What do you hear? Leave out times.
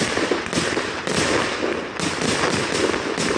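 A 258-shot fireworks cake firing.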